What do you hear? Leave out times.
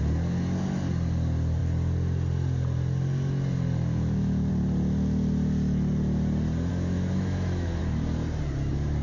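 Kawasaki KVF 750 Brute Force ATV's V-twin engine running under load as it churns through a flooded mud ditch.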